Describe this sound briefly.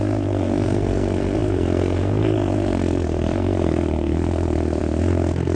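Pit bike engine heard close up from the bike, working hard up a dirt hill climb.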